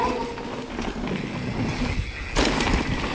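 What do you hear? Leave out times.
Mountain bike rolling fast down a dirt trail: tyres rattling and rumbling over the ground, with a steady high buzz that comes and goes, typical of a rear freehub ratcheting while coasting.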